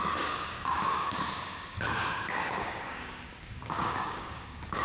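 Pickleball paddles hitting the plastic ball in a rally: a sharp, hollow pop every second or so, each one echoing in a large hall.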